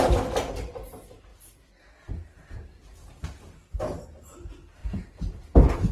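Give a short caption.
A mini basketball game played indoors: thuds of feet, bodies and a soft ball on the floor.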